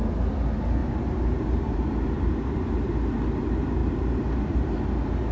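Steady low rumble inside the car's cabin from a Mahindra Scorpio's diesel engine idling.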